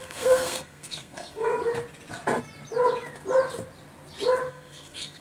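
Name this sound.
dog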